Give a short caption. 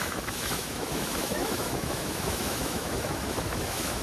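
Wind buffeting the microphone over the steady rush of water along the hull of a moving boat.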